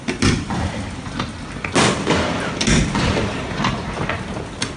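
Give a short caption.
Fireworks going off.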